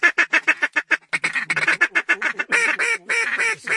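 Wooden duck call blown by hand: a fast run of short notes for about a second, then a string of longer, louder quacks.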